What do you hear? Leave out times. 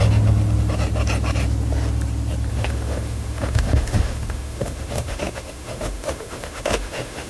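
A knife cutting and scraping through a fish's body on newspaper, making small scratchy clicks and crinkles.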